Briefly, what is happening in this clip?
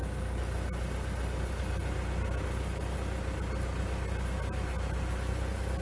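Kubota L4701 tractor's diesel engine running steadily.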